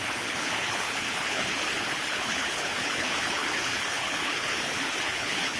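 Rocky stream rushing over small cascades and rock ledges: a steady, loud rush of water.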